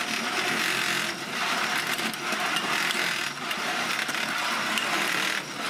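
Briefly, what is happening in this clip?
A 1953 J. Chein Playland Whip No. 340 tin wind-up toy is running. Its clockwork spring motor drives the tin cars around the oval track with a steady metallic rattle, broken by many short, sharp clacks.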